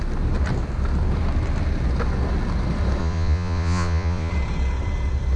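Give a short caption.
A steady low rumble of a car and wind on the microphone.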